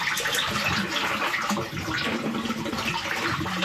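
Sewage water rushing and splashing in an open brick manhole chamber as a high-pressure drain-jetting hose works in the channel. The backed-up water is draining away, the sign that the blockage has cleared.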